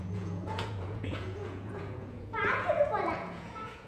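A young child's voice calling out briefly, high-pitched, about two-thirds of the way in, over a low steady hum.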